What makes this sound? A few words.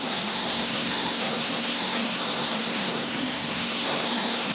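spray gun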